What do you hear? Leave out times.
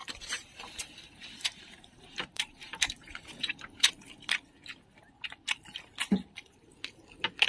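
Close-up chewing and mouth smacking, with many irregular sharp wet clicks, as grilled fish, rice and instant noodles are eaten by hand.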